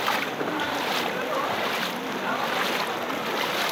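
Floodwater sloshing and splashing around legs wading through knee-deep water, in a rhythm of a splash every second or so.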